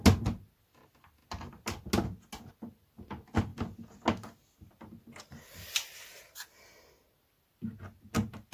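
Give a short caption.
Handling noises: a run of irregular clicks, knocks and thumps.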